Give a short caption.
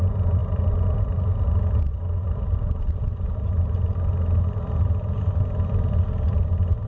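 Steady low rumble of riding slowly over brick-paved streets, with vehicle engines running in the traffic close ahead.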